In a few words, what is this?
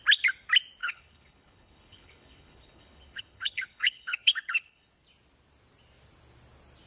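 bulbul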